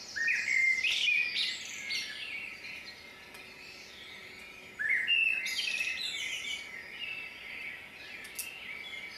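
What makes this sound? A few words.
bird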